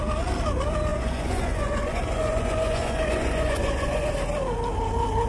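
Electric motor and gear drivetrain of a 1/10-scale RC rock crawler whining as it crawls over rock, the pitch wavering up and down with the throttle. The whine drops lower about four seconds in and stops about five seconds in.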